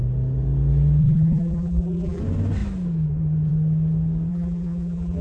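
Turbocharged 4G63 four-cylinder of a 1998 Eagle Talon TSI AWD accelerating hard. The engine note climbs, drops sharply with a short burst of hiss at a gear shift about three seconds in, then climbs again more slowly in the next gear.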